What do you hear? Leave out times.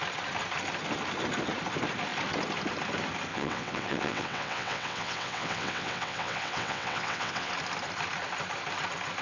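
Two-wheel walking tractor's engine running hard at a steady speed, with a fast, even chugging pulse.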